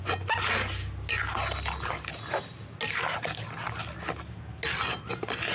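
A wooden spoon stirring roselle pulp and undissolved sugar in a metal kadai, with repeated scraping strokes and sharp knocks against the pan.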